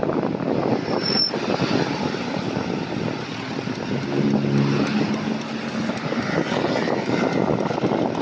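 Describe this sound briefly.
Steady rush of wind on the microphone and road noise from riding a bicycle along a city street, with motor traffic passing.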